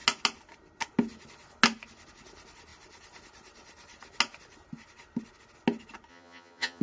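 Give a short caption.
Wooden rolling pin working tortilla dough on a rolling board: irregular sharp clicks and knocks as the pin clacks on the board, with faint scraping between them.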